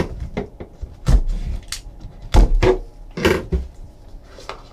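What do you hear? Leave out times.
Packaging being opened by hand: a box cutter cutting and tearing the wrap of a sealed trading-card box, with rustling and sharp knocks of cardboard boxes being handled and set down on a table.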